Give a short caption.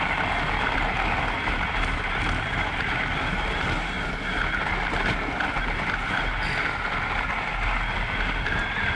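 Electric mountain bike riding over a packed snow trail: a steady rush of tyres on snow and drivetrain noise with a faint high whine from the motor.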